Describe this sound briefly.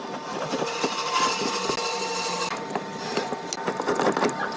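Hand marking-out on pine boards.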